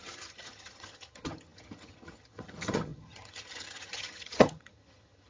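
Rustling and crinkling of things being handled on a work table, with one sharp knock about four and a half seconds in.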